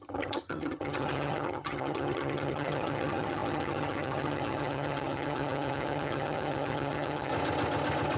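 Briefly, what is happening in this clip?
Janome Continental M7 Professional sewing machine topstitching at a steady, rapid stitch rhythm.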